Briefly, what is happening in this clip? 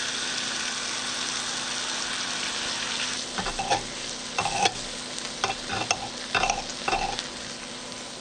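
A few short taps as a rice paddle pats steamed rice onto a wooden tray.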